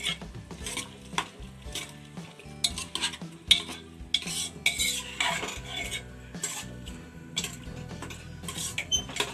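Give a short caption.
Metal spoon stirring rice into chicken masala in a pressure cooker pot, with irregular scrapes and clacks of the spoon against the pot.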